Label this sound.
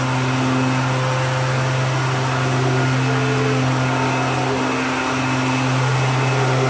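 howler monkey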